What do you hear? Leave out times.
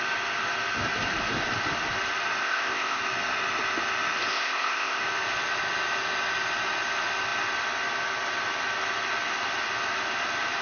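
Steady whir of a heater fan blowing inside a car's cabin, over the engine and road noise of a car driving slowly.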